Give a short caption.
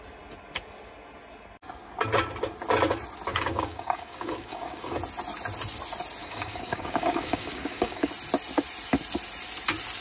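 Chopped vegetables sizzling in hot olive oil in a Ridgemonkey pan, with knocks and scrapes of a spoon moving them about. After a quiet start.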